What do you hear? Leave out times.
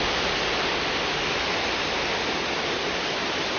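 Steady, loud rush of water pouring over a weir and churning out of an Archimedes screw turbine.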